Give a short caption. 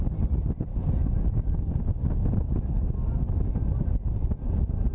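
Steady low rumble of wind buffeting the microphone of a hood-mounted GoPro on a Jeep Wrangler driving along a paved road.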